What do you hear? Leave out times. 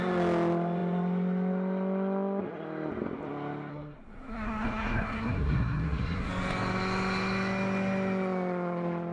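Ford Fiesta R5 rally cars' 1.6-litre turbocharged four-cylinder engines at full throttle, passing again and again. The pitch climbs through each gear and drops at each quick gear change, and the sound briefly falls away between passes.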